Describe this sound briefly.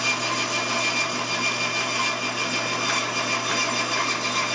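Bandsaw running with a steady motor hum.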